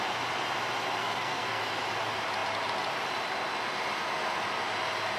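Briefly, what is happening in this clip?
Brand-new Trenord diesel multiple unit running slowly through the station yard on a shunting move: a steady diesel engine hum under an even mechanical noise.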